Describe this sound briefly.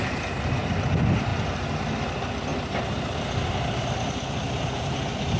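Heavy truck's diesel engine running steadily.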